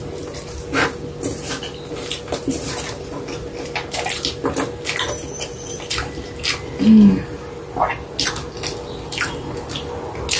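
Close mouth sounds of eating roast chicken and rice by hand: faint chewing with many small wet clicks and lip smacks. One louder, short, low sound comes about seven seconds in.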